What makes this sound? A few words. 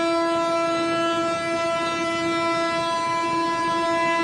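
train horn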